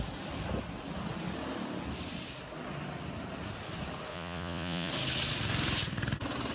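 Small engine of a Honda-powered drift trike running and revving as the trike drifts closer, its pitch rising toward the end. A loud hiss of the rear wheels sliding on concrete swells about four and a half seconds in and again near the end.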